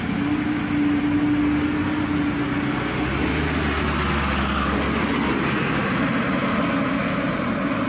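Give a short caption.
Motor traffic passing.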